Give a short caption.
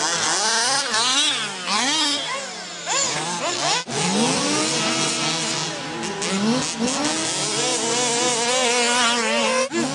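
Several 1/8-scale off-road RC buggies racing, their motors revving up and down in overlapping rising and falling whines as they accelerate and brake through the corners.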